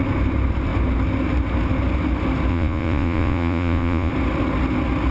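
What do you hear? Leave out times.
Ultralight aircraft's engine and propeller running steadily and loudly close to the microphone during the takeoff roll, with a constant drone and no change in pitch.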